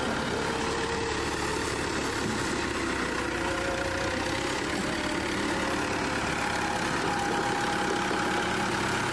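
New Holland 640 tractor's diesel engine running steadily at close range.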